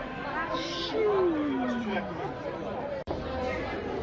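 Background chatter of voices, with one long voice-like sound sliding steadily down in pitch about a second in. The sound drops out for an instant just after three seconds.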